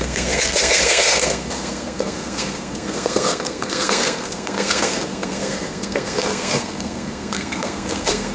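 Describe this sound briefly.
Handling noise from a homemade cardboard shoebox vending machine: cardboard and paper rustling and scraping, with small clicks.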